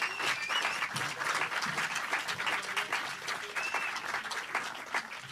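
Audience applauding after a spoken-word performance, a dense patter of many hands clapping that fades out near the end.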